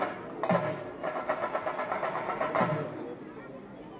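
Ritual drumming for a theyyam: deep drum strokes that drop in pitch, about a second in and again near three seconds, over continuous drumming and the voices of a crowd.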